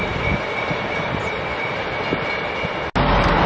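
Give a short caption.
Baldwin S12 diesel switcher locomotive running as it rolls along.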